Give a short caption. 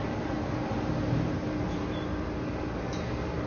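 Industrial carpet-cleaning machinery running.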